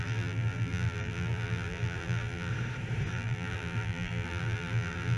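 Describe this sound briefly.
Polaris 800 two-stroke snowmobile engine running steadily at speed, with wind rushing over the microphone.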